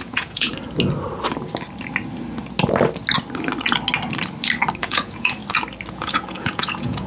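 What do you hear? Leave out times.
Close-miked wet chewing of soft, chewy tapioca pearls, a dense run of small sticky clicks, mixed with a spoon stirring and scooping through milk tea in a glass bowl.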